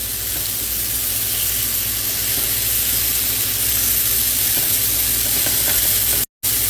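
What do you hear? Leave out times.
Marinated chicken skewers sizzling in oil in a grill pan.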